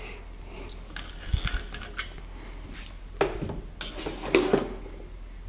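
Handling noise: a scattered series of light clicks, clinks and knocks as the Tesla Wall Connector's glass faceplate and plastic plugs are moved about. The handling is loudest around three and four seconds in.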